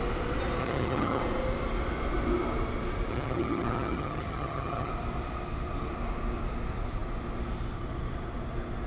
Taipei Station, Zhongzheng District - in the MRT stations